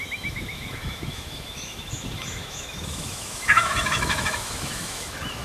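Wild turkey gobbler gobbling once, a loud rattling call about three and a half seconds in that lasts about a second and a half. A songbird's fast, high trill sounds at the start.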